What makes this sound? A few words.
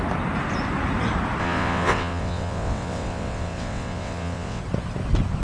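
baseball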